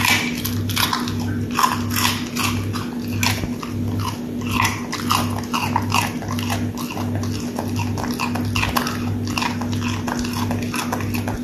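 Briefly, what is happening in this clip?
An Australian Shepherd chewing a raw carrot.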